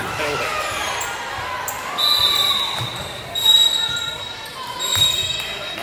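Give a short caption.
Gymnasium sounds of a high-school volleyball rally on a hardwood court.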